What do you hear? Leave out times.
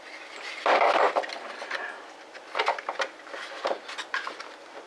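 Plastic housing parts of a Ridgid X2 cordless drill clicking and knocking as they are handled and fitted back together.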